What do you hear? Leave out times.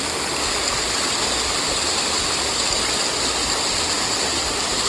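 River water pouring over a low weir and rushing between rocks: a steady, unbroken rushing that stays level throughout.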